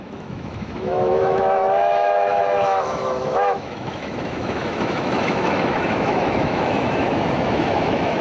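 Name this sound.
steam train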